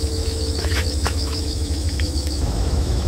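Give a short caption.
Insects chirping in a fast, even, high-pitched pulsing trill in grass.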